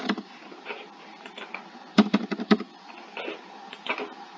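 Computer keyboard typing: short runs of quick keystrokes near the start, about two seconds in and again near the end, with quiet pauses between.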